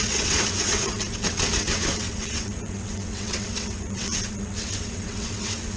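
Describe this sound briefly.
Plastic cling film crinkling and rustling as it is peeled off a wrapped fish loin.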